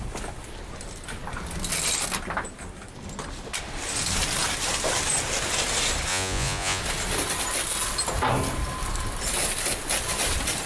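Straw and feed being mixed together: steady rustling and scraping with metallic rattles, the loudest clatter about one and a half seconds in.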